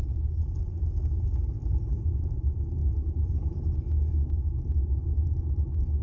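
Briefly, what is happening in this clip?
Steady low wind buffeting and road rumble on a handlebar-mounted camera's microphone while a bicycle rolls over rough asphalt, with a few faint ticks.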